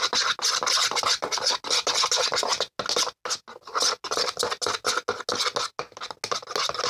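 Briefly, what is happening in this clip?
Glue, food coloring and face wash being stirred in a bowl for slime: a utensil scraping around the bowl in quick, uneven strokes, loud and close.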